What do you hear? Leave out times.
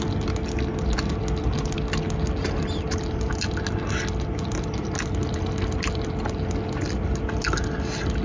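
A fork prodding and scraping a lasagna in a stainless-steel oven tray: faint, scattered clicks and soft squelches over a steady low hum.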